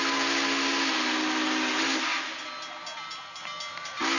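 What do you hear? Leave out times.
Union Pacific 844's steam whistle sounding three long chord-like blasts for a road grade crossing, with a short gap between them.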